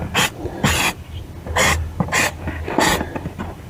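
Aerosol can of silicone spray hissing in about six short bursts, spaced irregularly.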